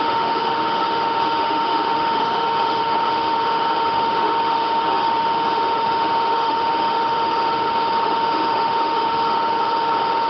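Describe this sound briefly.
CNC lathe turning a metal workpiece under flood coolant: a steady machine whine over the hiss of cutting and coolant spray.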